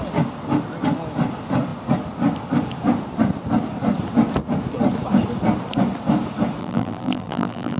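Steam locomotive working a passenger train, its exhaust chuffing in an even beat about three times a second over a steady hiss of steam. The beats grow softer near the end.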